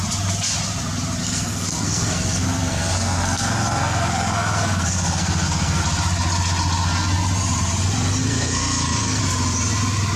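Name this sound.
engine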